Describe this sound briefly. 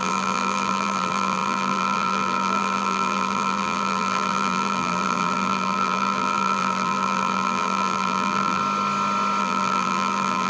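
Small benchtop metal lathe running at a steady speed with a constant whine from its motor and drive, while a brass rod is turned.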